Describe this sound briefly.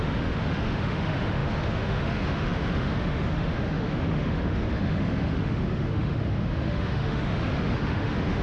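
A vehicle driving at highway speed: a steady rush of road and wind noise over a low, even engine hum.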